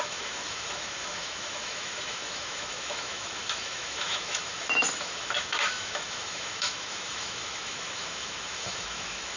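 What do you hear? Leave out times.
Long-handled socket wrench working the bolts on the crankcase of an 1115 single-cylinder diesel engine: scattered metallic clicks and clinks of the tool on metal, coming in several irregular bunches.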